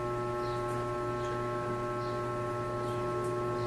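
Steady electrical hum made of several fixed tones, unchanging throughout, with no other clear sound above it.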